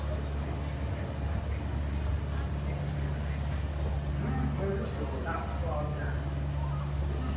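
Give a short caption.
Diesel engine of a one-third scale miniature railway locomotive running steadily as it hauls the train, a low drone heard from the carriages behind.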